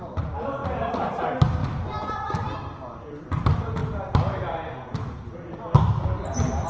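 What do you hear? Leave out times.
Indoor volleyball rally: players calling and shouting to each other.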